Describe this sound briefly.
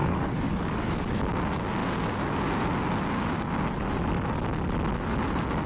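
Steady rush of wind on the microphone of a moving motorcycle, with the motorcycle running at a steady cruising speed underneath.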